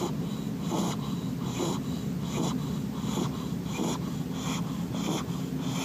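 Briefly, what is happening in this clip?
Small long-haired dog snoring faintly in its sleep.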